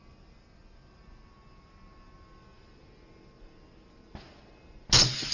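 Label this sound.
rifle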